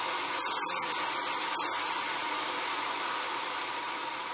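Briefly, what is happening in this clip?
Steady rushing noise with a faint whine from the Bloodhound LSR jet car, heard in its cockpit.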